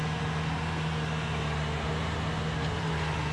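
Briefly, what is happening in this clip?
Bobcat T590 compact track loader's 66 hp Tier 4 diesel engine running steadily as the machine lifts, lowers its bucket and drives, its note holding even throughout.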